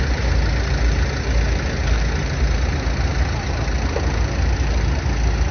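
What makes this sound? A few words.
truck engine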